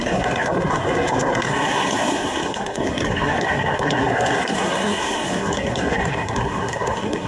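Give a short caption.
Underwater sound of scuba divers breathing through their regulators.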